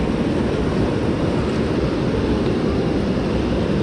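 Whitewater of a stream cascade rushing past as a steady, low, even noise.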